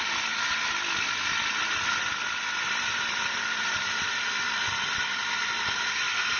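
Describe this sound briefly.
Corded Makita circular saw running steadily under load, its blade cutting lengthwise along a wooden plank.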